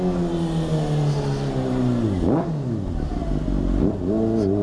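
Honda CBR600RR's inline-four engine running through a Yoshimura exhaust. Its pitch falls steadily for the first couple of seconds, rises and falls sharply for a moment about halfway through, then holds a lower, steady note.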